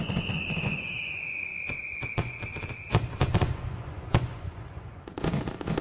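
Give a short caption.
A rapid, irregular volley of sharp cracks and bangs.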